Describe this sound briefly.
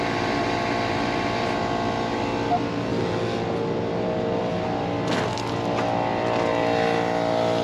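Air compressor running steadily while it blows the water out of an RV's fresh-water lines, with compressed air hissing and spitting water from the open lines.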